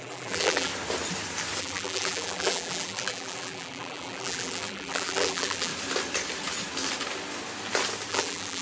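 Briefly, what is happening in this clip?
Shark upright vacuum running over a shag rug, its motor humming steadily under constant crackling and rattling as small crunchy debris is sucked up through the floor head into the dust cup.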